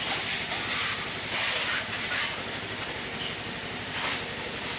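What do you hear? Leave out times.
Motorcycle on the move: a steady rush of wind and road noise over a fast, even engine pulse.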